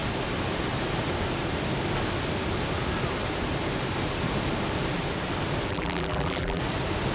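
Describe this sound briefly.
Waterfall pouring into a plunge pool: a steady rush of falling water that never lets up.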